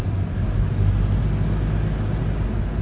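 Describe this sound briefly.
Steady low engine hum and road noise of a car driving, heard from inside its cabin.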